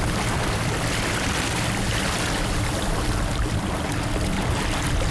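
Wind buffeting the microphone over the steady splash and rush of choppy water along the hull of a Martin 16 sailboat under way.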